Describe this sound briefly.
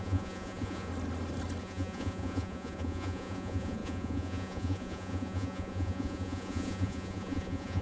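Motorboat engine running steadily at an even speed, heard from on board the boat, a constant low drone with no change in pitch.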